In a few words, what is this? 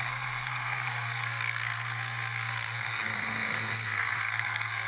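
RC car engine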